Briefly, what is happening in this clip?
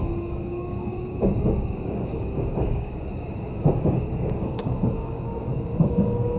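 Odakyu 30000 series EXEα Romancecar electric train heard from inside the passenger cabin as it pulls out of a station: the traction motors whine and rise slowly in pitch as the train gathers speed. Irregular clicks come as the wheels pass over rail joints.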